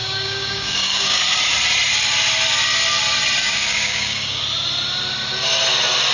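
Handheld electric power tool running on a wall, its motor whine climbing in pitch as it spins up. It eases off about three and a half seconds in and speeds up again near the end, echoing in a bare room.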